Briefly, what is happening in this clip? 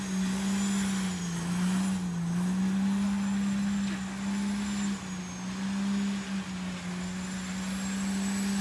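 Diesel truck doing a burnout: the engine is held at high revs at a near-steady pitch over the hiss of spinning tyres.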